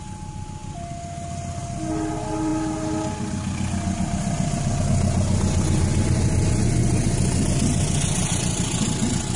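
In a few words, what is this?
level crossing alarm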